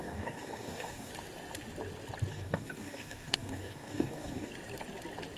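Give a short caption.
Underwater sound of a scuba diver's breathing.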